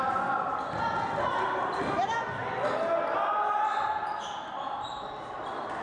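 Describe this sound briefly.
Basketball game in a gym: the ball bouncing on the hardwood court amid players' and spectators' voices, echoing in the large hall.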